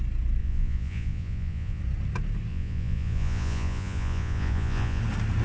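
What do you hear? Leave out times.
Off-road 4x4's engine working hard on a steep dirt climb, revs shifting up and down in steps.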